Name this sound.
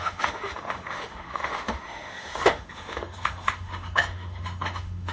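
clicks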